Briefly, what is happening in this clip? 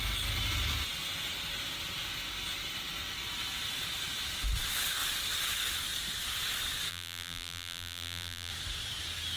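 K'nex coaster motor driving the plastic chain lift at slow speed, a steady mechanical whir with a ratchety chain rattle, as the train is pulled up the lift hill.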